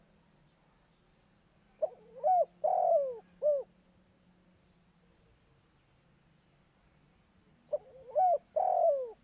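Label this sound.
dove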